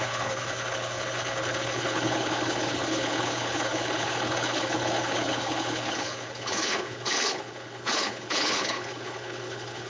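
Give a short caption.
A drill press runs with a stepped drill bit cutting through steel plate: a steady motor hum under the grinding of the cut, with a few short breaks, before the motor winds down. After a short quiet, an electric arc welder crackles and hisses in two runs with a brief stop between them.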